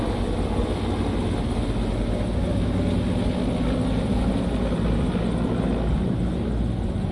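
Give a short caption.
Mil Mi-17 military transport helicopter flying close by, its main rotor chopping steadily over the whine of its turbine engines.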